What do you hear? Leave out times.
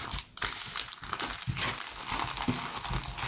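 Plastic packaging and a paper sleeve rustling and crinkling as a plastic-wrapped diamond-painting kit is slid into the sleeve and handled.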